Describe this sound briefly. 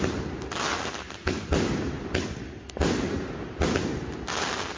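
A 500-gram 'Super 16' consumer firework cake firing its shots in quick succession: a string of sharp bangs, each launch and aerial burst trailing off before the next.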